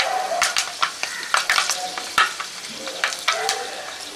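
Fenugreek seeds frying in hot coconut oil in a clay pot: the oil sizzles with irregular sharp crackles and pops, a few a second, as the seeds splutter.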